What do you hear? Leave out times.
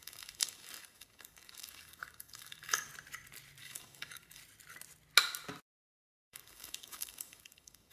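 Hands squishing and stretching slime packed with foam beads: a run of small crackling, crinkling pops.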